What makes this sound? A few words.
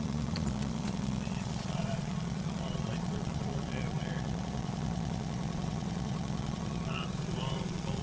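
car engine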